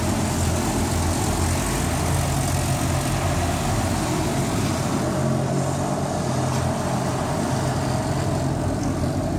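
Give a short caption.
Automatic car wash heard from inside the car: a steady rush of water spray hitting the body and windows, with a low hum underneath.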